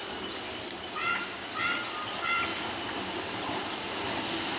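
A bird calls three times, about half a second apart, over the low, steady rumble of an approaching electric local train that grows louder near the end.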